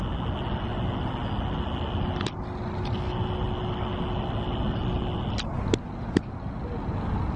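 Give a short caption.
Steady low outdoor rumble.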